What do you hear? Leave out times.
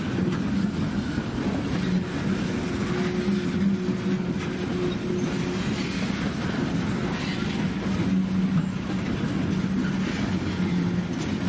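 Freight train rolling past close by: a steady rumble of wheels and cars, with a continuous clatter of wheels over the rails.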